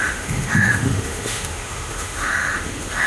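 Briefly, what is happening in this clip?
Crow cawing.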